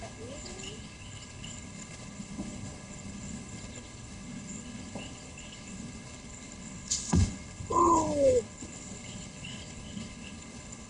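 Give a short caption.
An arrow striking the straw bale target close by.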